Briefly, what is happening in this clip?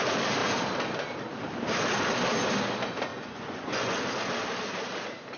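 Double-stack container freight train passing close by, its steel wheels rolling and clattering over the rail.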